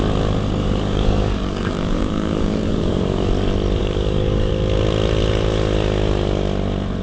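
Honda Beat Street scooter's small single-cylinder engine and exhaust running under way at a steady cruise, with a buzzy note that sounds like a chainsaw. The pitch dips slightly and picks up again around the middle.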